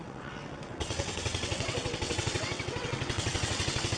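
A small engine running nearby with a fast, even beat, getting louder about a second in.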